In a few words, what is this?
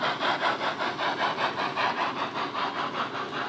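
model locomotive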